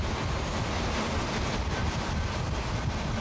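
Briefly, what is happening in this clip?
Freight train cars rolling past, a steady low rumble of steel wheels on the rails.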